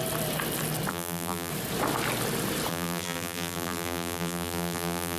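Chicken broth simmering in a steel pot while a ladle scoops broth out of it, with a few small splashes, drips and light taps over a steady bubbling hiss.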